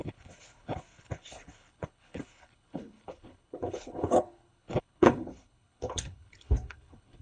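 Scattered knocks, clicks and rubbing as things are handled and set down on a kitchen counter, with a louder clatter about three and a half seconds in and a sharp knock about a second later.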